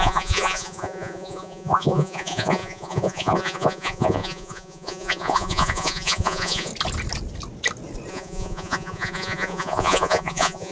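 A gloved hand swishing and stirring water in a plastic tote, mixing in nutrient concentrate: faint, irregular splashes and drips.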